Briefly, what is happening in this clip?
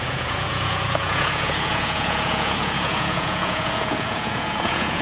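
2018 Massey Ferguson 1736 compact diesel tractor running as it is driven across gravel.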